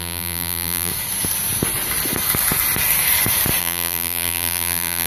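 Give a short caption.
Toy train set running on its track and passing close by.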